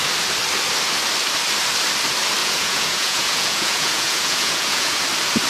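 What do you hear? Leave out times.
Small waterfall spilling steadily into a shallow pool, an even, unbroken rush of falling water.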